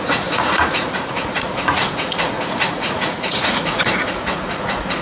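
Scattered light clicks and knocks of a monitor's power-supply circuit board being handled and lifted out of its metal chassis, a few irregular taps over a quiet background.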